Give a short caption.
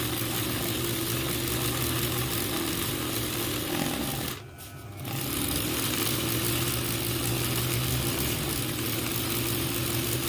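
RANEW 130 zigzag embroidery machine running steadily as it stitches free-motion embroidery, with a continuous motor hum.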